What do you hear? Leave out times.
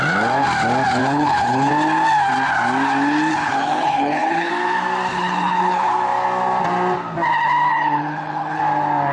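BMW E30 3 Series race car at full throttle, its engine revving hard.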